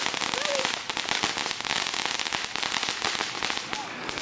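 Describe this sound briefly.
Fireworks mounted on remote-control cars going off in a dense, rapid crackle of pops.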